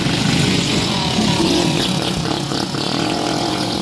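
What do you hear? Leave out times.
Small engines of several racing vehicles lapping a track, a steady running drone whose pitch and loudness swell and fade as the vehicles come past and draw away.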